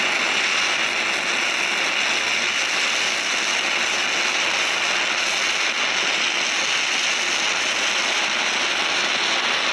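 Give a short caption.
Simder SD5010 Pro MIG welder at about 90 amps, its arc sizzling steadily as a bead is run on steel.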